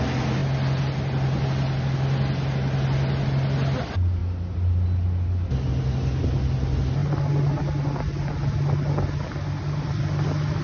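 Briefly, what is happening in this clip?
Motorboat engine running steadily, with wind noise on the microphone.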